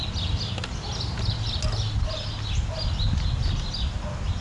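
Small birds chirping over and over, several quick high chirps a second, over a steady low rumble.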